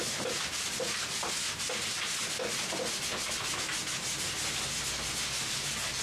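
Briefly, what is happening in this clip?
Blackboard being wiped clean with a cloth duster: a run of short rubbing strokes.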